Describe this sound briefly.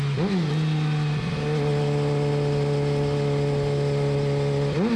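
2007 Suzuki GSX-R 750 inline-four engine running through a Yoshimura R55 slip-on exhaust, heard right at the muffler while riding. It is mostly steady cruising, broken by a few short rev changes at shifts and throttle blips.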